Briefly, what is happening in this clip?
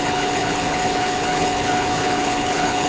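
CR-8 3D printer fitted with a 2.5 W laser module running a laser-cutting job: a steady fan hum with a constant whine, with short stepper-motor tones coming and going as the laser head steps between cut spots.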